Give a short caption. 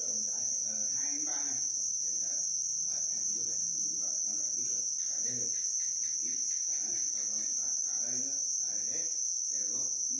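A dense chorus of many farmed black crickets chirping together, merging into one continuous high-pitched trill that never lets up, with faint voices talking in the background.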